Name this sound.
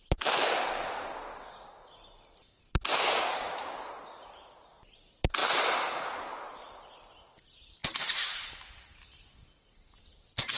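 rifle shot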